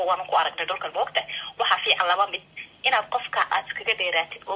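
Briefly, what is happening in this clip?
A person talking over a telephone line.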